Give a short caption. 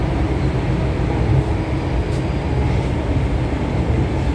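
Delhi Metro train running along an elevated track, heard from inside the coach: a steady low rumble of wheels on rail, with a few faint ticks.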